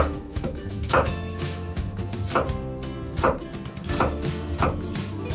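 Kitchen knife cutting through an onion and knocking on a wooden cutting board: a slow, uneven series of chops about one a second, the first two the loudest.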